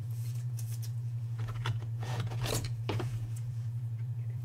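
Plastic rustling and scraping as a trading card is slid into a soft plastic penny sleeve and then into a rigid plastic top loader. There is a short cluster of scrapes a couple of seconds in, over a steady low hum.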